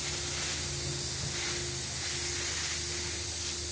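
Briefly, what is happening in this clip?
Tyre-changing machine work: a steady hiss and low hum throughout, with scattered metallic clicks and knocks as a steel wheel and tyre are handled on the machine.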